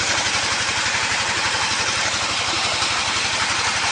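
An engine-driven water pump runs steadily with a fast, even beat, over the rush of water gushing strongly from its outlet pipe.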